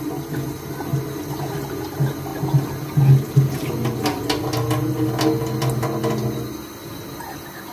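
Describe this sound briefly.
Kitchen tap running into a stainless-steel sink while a mug is rinsed under it by hand.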